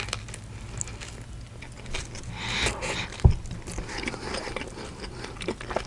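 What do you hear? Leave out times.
Close-miked chewing of a mouthful of Italian sub sandwich.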